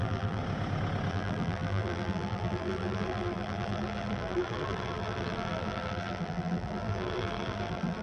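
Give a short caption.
Kubota 4WD tractor's diesel engine running steadily as the tractor drives over grass.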